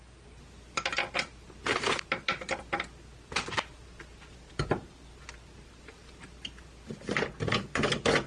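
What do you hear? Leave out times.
Frozen blueberries clattering into a plastic blender jar in scattered clicks.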